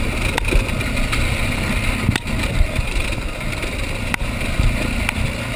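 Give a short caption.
Husaberg dirt bike engine running steadily as the bike rides over a rough, rutted trail, with irregular knocks and clatter from the bike jolting over bumps.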